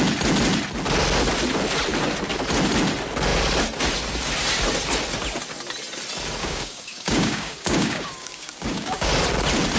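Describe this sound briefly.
Rapid handgun gunfire with glass shattering, the shots coming thick and fast, broken by two short lulls.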